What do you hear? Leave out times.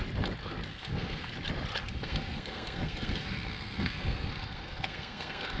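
Mountain bike being ridden over a trail, with wind buffeting the microphone over a steady low rumble and scattered knocks from the ground.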